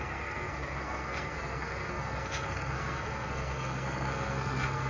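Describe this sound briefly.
FiatAllis FA 200 crawler tractor's diesel engine running under load as it pulls a disc harrow through stubble.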